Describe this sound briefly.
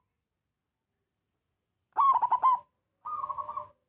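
Zebra dove (perkutut) singing.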